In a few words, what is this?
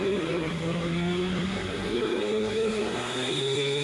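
road traffic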